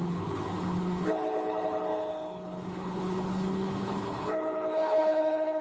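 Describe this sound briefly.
NJ Transit ALP-45DP dual-mode locomotive on diesel power approaching, its engine running.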